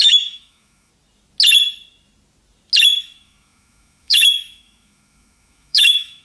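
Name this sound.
budgerigar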